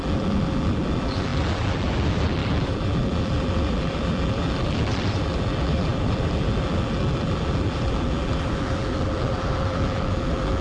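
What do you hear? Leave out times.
Honda XR250 Tornado's single-cylinder engine running at a steady cruising speed, with heavy wind and road noise.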